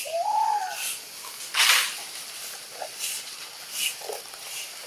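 Baby macaque giving one arched coo call near the start, rising and then falling in pitch, a hungry infant's call for milk. About two seconds in comes a short, loud noisy burst.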